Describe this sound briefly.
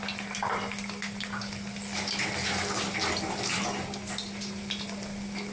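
Battered fritters deep-frying in hot oil in a wok: scattered pops and crackles of the oil, with a few clattering metal-on-pan moments, over a steady low hum.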